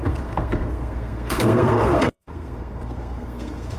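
Dison stand mixer running, its motor driving a dough hook through soft bread dough with a steady hum. It grows louder for a moment about halfway through, and a brief cut of silence follows before the quieter hum carries on.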